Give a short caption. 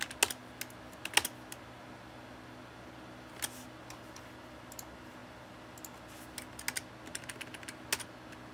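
Irregular clicking of a computer keyboard and mouse, in three flurries.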